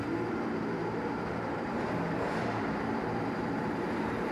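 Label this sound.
subway train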